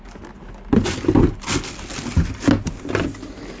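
Plastic packaging crinkling and rustling as it is handled, with a few sharp clicks and knocks, starting about a second in.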